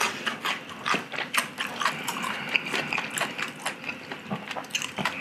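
Chewing and lip-smacking on a mouthful of food: an irregular run of wet clicks and smacks.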